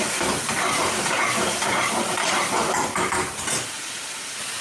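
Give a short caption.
Pre-cooked chicken pieces in curry sauce sizzling in a metal frying pan while a metal spoon stirs and scrapes them.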